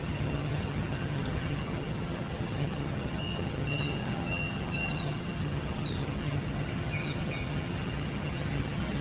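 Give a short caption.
Steady outdoor background hiss with a low rumble, and scattered bird calls over it.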